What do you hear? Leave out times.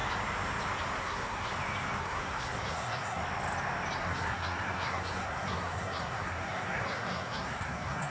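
Outdoor ambience.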